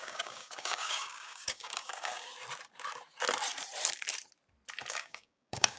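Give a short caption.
Foil trading-card pack wrappers being torn open and crumpled by hand, in two long spells of crinkling with a few short rips between them.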